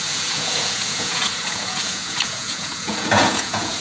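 Pancake batter sizzling in a hot, smoking frying pan as a steady hiss that slowly fades. A sharp click comes about halfway through, then two short knocks or scrapes near the end.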